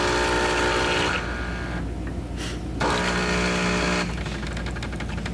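Jura Z10 superautomatic espresso machine's pump running faintly in pulses while brewing a cold coffee. A steady hum stops and starts again, with a short click about two and a half seconds in, and then fades to a fainter rapid pulsing. The pump is working less hard than it does for hot drinks.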